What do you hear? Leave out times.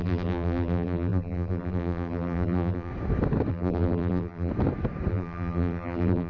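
Airbus A380's four Rolls-Royce Trent 900 turbofans at take-off power during the take-off roll: a steady jet roar with a faint high whine, heavily mixed with wind buffeting the microphone.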